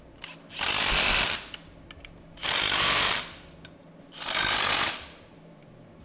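Kobalt cordless impact driver hammering three short bursts, each just under a second, while it runs the engine mount bolts tight. A couple of sharp clicks of the socket going onto the bolt come before the first burst.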